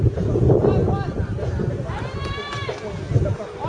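Wind buffeting the microphone, with one long, high-pitched shout from a spectator about two seconds in.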